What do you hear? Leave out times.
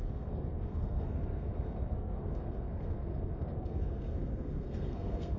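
Wind buffeting the microphone: a steady low rumble.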